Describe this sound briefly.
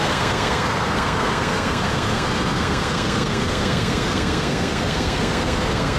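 Steady rushing noise of sea surf, mixed with wind.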